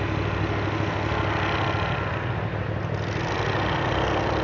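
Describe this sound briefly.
Max II 6x6 amphibious ATV's engine running under load as it is driven through snow, its note rising and falling with the throttle.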